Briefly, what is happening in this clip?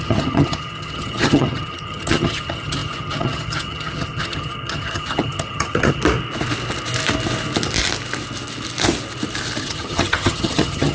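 Clear plastic wrap and bubble wrap being handled, cut and torn off a small boxed package: an irregular run of crinkling, crackling and ripping.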